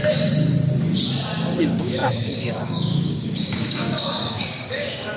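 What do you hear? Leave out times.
Basketball bouncing repeatedly on the court floor during a pickup game, the thuds ringing in a large hall, with players' voices throughout.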